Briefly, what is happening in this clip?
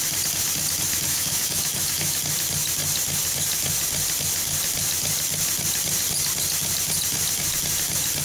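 Stuart S50 model mill engine running steadily on compressed air: a fast, even beat of air exhausting from the cylinder with a constant hiss and rapid mechanical ticking.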